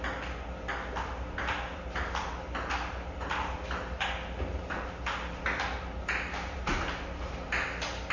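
Table tennis rally: the plastic ball clicks sharply about three times a second as it bounces off the table and the paddles in turn, over a steady low hum.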